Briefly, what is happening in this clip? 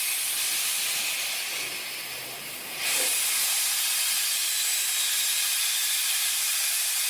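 Steam hissing from the cylinder drain cocks of the Leviathan, a replica 4-4-0 steam locomotive.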